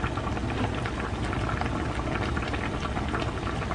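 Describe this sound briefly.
A pot of broth boiling on the stove: steady bubbling with many small pops.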